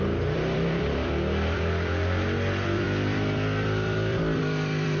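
Harley-Davidson Fat Bob's 128 ci big-bore Milwaukee-8 V-twin, breathing through a Two Brothers 2-into-1 exhaust, revving up under load on a chassis dyno during tuning. Its pitch climbs steadily, with a brief break in the note a little before the end.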